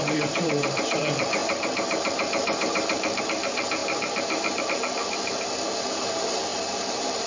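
Milling machine fly-cutting a metal block under power feed, its spindle motor run from a variable frequency drive: a steady high whine over dense machine noise. An even, rapid ticking from the cut runs through the first part and fades about five and a half seconds in.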